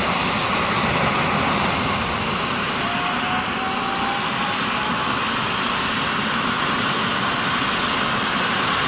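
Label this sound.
helicopter engine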